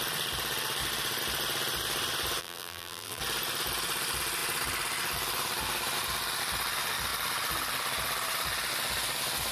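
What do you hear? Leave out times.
Dirt bike engines running, with a fast steady putter.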